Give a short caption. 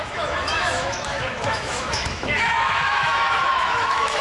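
Dodgeball players shouting and calling to one another, their voices overlapping.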